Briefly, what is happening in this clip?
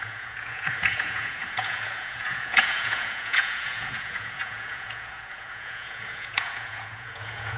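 Ice hockey play: skate blades scraping the ice.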